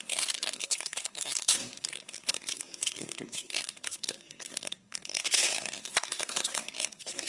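Hockey card pack wrapper crinkling and crackling as it is torn open and the stack of cards pulled out, a dense run of quick crackles.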